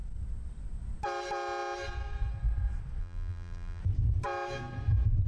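Portable train horn blasted twice: a blast of about a second, then a shorter one about three seconds later, each ringing out briefly, over a low rumble.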